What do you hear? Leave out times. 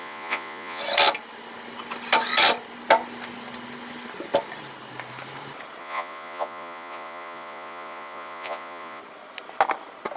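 Scattered metallic clinks, clicks and short clatters of screws and metal drawer runners being handled and fitted into a wooden dresser carcass. There are a few louder clatters.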